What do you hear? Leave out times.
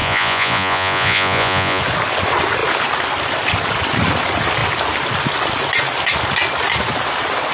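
Small stream trickling and splashing over rocks.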